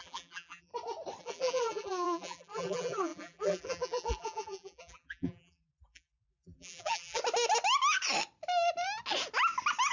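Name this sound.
laughter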